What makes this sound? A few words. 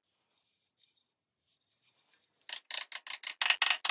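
woodworking tools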